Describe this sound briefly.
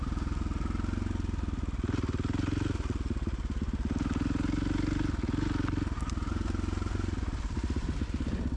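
KTM 500 EXC-F dirt bike's single-cylinder four-stroke engine being ridden on a trail, its revs rising and falling repeatedly with the throttle.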